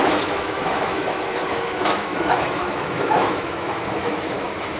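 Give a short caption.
A Hokuriku Railroad Ishikawa Line electric train running along the track, heard from inside the car: steady rumble and wheel noise with clicks over the rail joints, and a steady whine from the traction motors.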